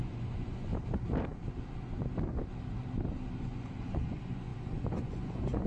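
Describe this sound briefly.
Car driving, heard from inside: a steady low road and engine rumble with wind noise, and a few brief knocks from the road surface.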